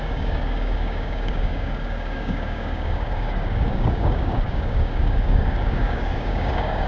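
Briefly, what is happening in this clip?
Vehicle driving on wet pavement.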